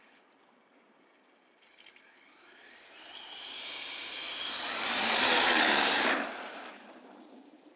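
A 1/10-scale 4x4 short-course RC truck with a 3650 3500KV brushless motor on 4S, passing at full throttle. Its motor and drivetrain whine rises in pitch and grows louder as it speeds toward the listener, is loudest about five and a half seconds in, then drops away quickly as it goes by.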